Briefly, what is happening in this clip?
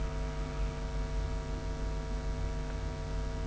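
Steady electrical mains hum on the recording.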